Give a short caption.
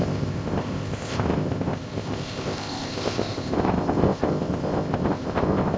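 Riding on a motorcycle: wind buffeting the microphone over a steady engine and road rumble.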